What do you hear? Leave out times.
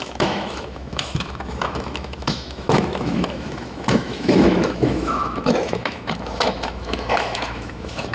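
Scattered sharp plastic clicks and knocks with handling rustle from working on the back of a removed car door trim panel: clips, connectors and fittings being handled and pulled.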